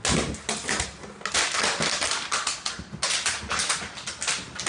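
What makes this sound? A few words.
plastic bottle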